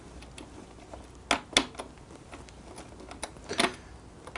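A handful of small, sharp clicks as a screw is turned by hand with a small screwdriver into the plastic housing of an EcoFlow R600 portable power station.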